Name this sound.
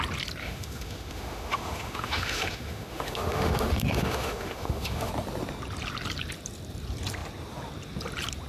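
kayak paddle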